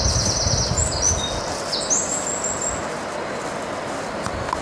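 A small songbird singing high, fast trilled phrases for about the first three seconds, over a faint low rumble. A couple of sharp clicks near the end.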